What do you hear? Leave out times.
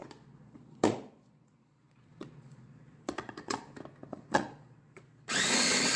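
Electric mini food chopper running in four pulses, each a steady high whine that climbs in pitch as it spins up, chopping raw chicken breast with onion and garlic.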